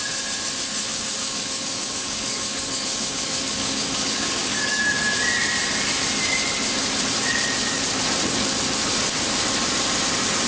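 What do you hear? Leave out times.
Horizontal boring mill at work: spindle running with short high squeaks.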